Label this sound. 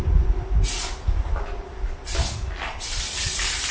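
spray can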